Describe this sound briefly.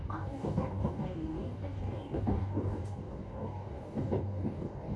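JR local train running on the rails: a low rumble with irregular clacks and knocks from the wheels and carriage.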